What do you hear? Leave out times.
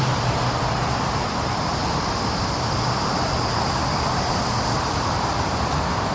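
Steady, high-pitched insect chirring outdoors, unbroken throughout, with a faint low hum underneath.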